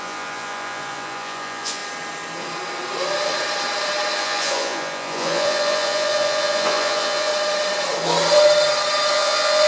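Anayak VH-1800 CNC bed milling machine running, with a steady hum of many tones. From about two and a half seconds in, an axis drive repeatedly whines up in pitch, holds while the axis travels, and winds down, four times over, the whine getting louder.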